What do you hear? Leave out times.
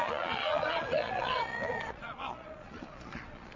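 Spectators and players shouting and cheering, many voices overlapping.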